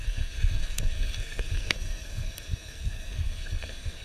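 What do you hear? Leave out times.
Wind buffeting the microphone in a continuous uneven rumble during a fast mountain bike descent, with scattered clicks and rattles from the bike jolting over a rough dirt trail.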